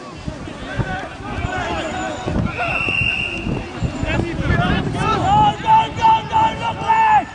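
Rugby players and touchline spectators shouting across the pitch, with one steady blast of a referee's whistle about a second long, about two and a half seconds in. Near the end a long drawn-out shout is held for about two seconds.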